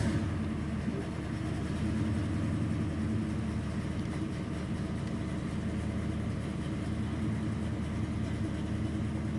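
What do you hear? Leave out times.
Boeing 777-300ER's GE90 jet engines in flight, a steady low rumbling roar.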